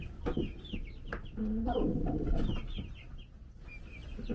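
Two-week-old chicks peeping in a brooder: many short, high, falling cheeps in quick succession. A lower drawn-out sound comes about two seconds in, along with a few light knocks.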